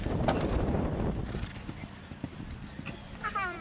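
A horse's hooves landing and galloping on the sand arena footing just after clearing a show jump close by, loudest in the first second, then fading as the horse moves away.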